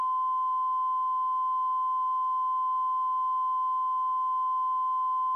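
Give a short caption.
Steady single-pitch line-up test tone at the head of a videotape, played with the colour bars.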